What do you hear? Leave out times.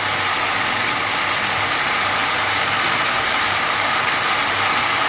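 Chicken pieces frying in oil and masala in an open pan, a steady sizzle that slowly grows louder.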